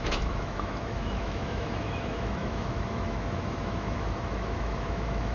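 Steady low hum of distant road traffic, with one short click about half a second in.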